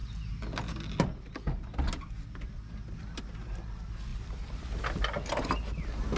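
Doors and seats of a Datsun redi-GO hatchback being handled as people climb in: a series of clicks and knocks, scattered at first and bunched together in the second half, over a low steady rumble.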